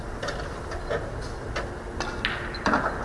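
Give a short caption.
Sparse light clicks and taps from pool balls and cue on a Chinese eight-ball table after a shot, over a low room hum.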